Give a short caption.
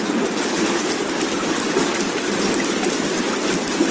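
Steady rushing water ambience, an even hiss without distinct splashes or pauses.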